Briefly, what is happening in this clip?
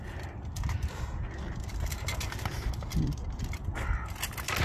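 Practice longsword blades striking each other during sparring.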